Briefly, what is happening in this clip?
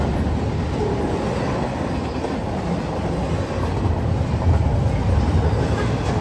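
Norfolk Southern double-stack intermodal train's well cars rolling past: a steady rumble of steel wheels on rail with clicking over the rail joints, swelling and easing as the cars go by.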